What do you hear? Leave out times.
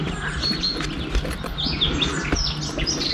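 Small songbirds chirping and twittering in quick, short notes.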